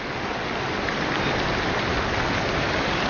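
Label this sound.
floodwater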